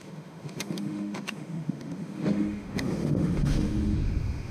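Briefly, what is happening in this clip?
Baitcasting reel being handled and cast.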